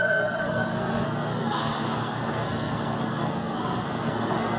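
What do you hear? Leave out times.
Subway train running through the underground station: a steady rumble.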